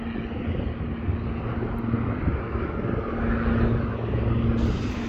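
A steady engine drone with a low hum, under outdoor noise.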